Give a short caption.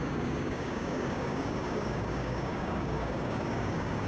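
Steady rushing background noise of a busy airport terminal entrance, with no single sound standing out.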